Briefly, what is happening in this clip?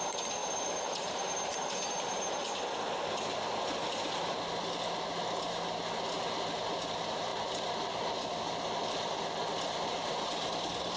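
Class 26 diesel locomotive's engine running steadily as the train moves.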